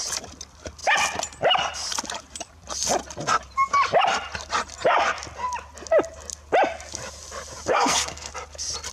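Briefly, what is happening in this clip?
Golden retriever barking, yipping and snapping excitedly at the spray of a garden hose nozzle, many short calls in quick succession.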